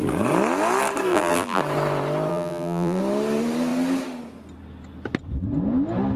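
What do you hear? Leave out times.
Porsche Cayman GTS flat-six engine accelerating hard, its revs climbing and dropping back again and again with the gear changes.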